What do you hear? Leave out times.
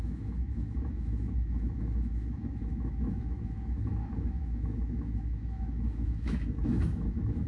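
Steady low rumble of a moving vehicle.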